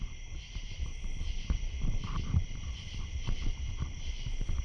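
Steady chorus of insects, a continuous high chirring. Irregular low rumbling and soft knocks sound underneath it.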